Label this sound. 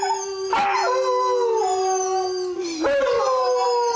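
dog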